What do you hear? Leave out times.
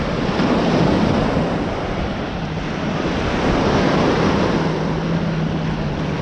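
Small waves breaking and washing up a sandy shore, with wind buffeting the microphone.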